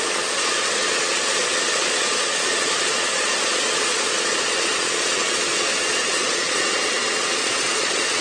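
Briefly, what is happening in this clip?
Electric hair dryer running steadily, a constant rushing noise, blowing on a wet kitten's fur to dry it after a bath.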